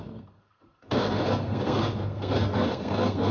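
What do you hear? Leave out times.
Panasonic washing machine running its wash motor and gearbox with a very loud, rough noise, as if a stone were inside.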